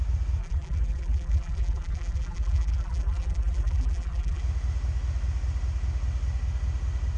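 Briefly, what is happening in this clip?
A 2014 Ford SVT Raptor's 6.2-litre V8 idling with a steady low rumble.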